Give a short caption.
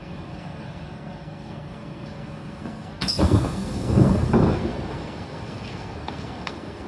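Siemens C651 metro train braking into a station.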